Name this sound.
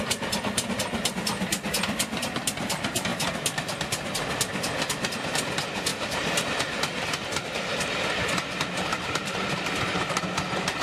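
steam train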